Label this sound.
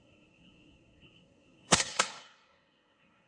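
suppressed rifle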